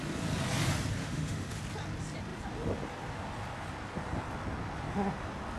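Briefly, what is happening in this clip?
Road traffic noise from slow, congested city traffic.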